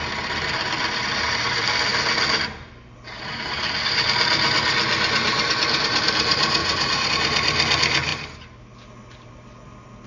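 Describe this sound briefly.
A power tool working on wood.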